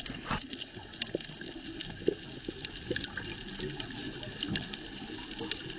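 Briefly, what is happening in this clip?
Scuba regulator breathing underwater.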